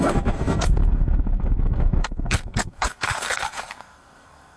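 FPV racing quadcopter crashing, heard through its onboard camera: the motor whine stops right at the start, the typical result of a failed ESC, and a rapid run of sharp knocks and clatters follows as the quad tumbles into the ground. After about four seconds only a faint hiss remains.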